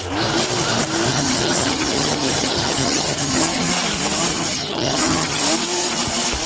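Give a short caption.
String trimmer's small engine running under load while it cuts long, thick grass. Its pitch wavers up and down as the line bites into the grass.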